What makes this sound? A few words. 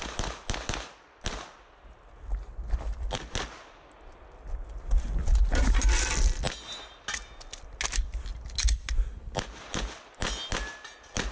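handgun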